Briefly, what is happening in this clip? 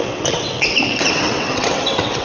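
Badminton rally: sharp smacks of rackets hitting the shuttlecock at irregular intervals, with short squeaks of court shoes on the floor.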